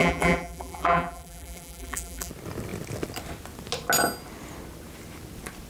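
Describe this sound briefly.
Claw hammer tapping a rivet used as a punch to drive a link pin out of a 415 motorcycle chain, because the chain breaker tool's pin would not reach all the way through.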